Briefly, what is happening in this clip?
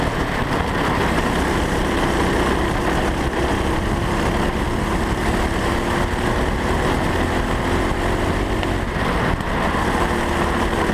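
Racing kart engine at speed heard from the kart itself, its note climbing slowly along each straight and dropping back when the driver lifts for the corners, several times over, with a heavy low rumble of wind and vibration on the microphone.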